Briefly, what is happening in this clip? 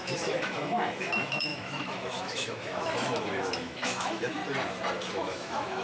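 Cutlery clinking against china plates and glassware at a dining table, with scattered sharp clinks.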